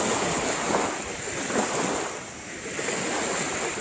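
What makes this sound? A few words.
sea waves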